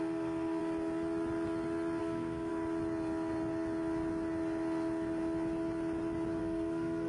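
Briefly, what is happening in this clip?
Outboard motor of a speedboat running at high, steady throttle while towing.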